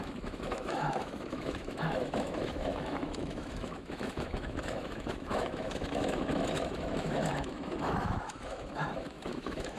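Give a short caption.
Mountain bike clattering down a rough dirt trail at speed: tyres on dirt and a continuous rattle from the bike, with occasional knocks over bumps.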